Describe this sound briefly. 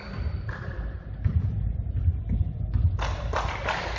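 A basketball game on a hardwood gym floor: ball dribbling and bouncing, sneaker squeaks and players' voices echoing in the hall.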